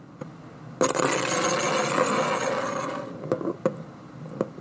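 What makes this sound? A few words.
spinning top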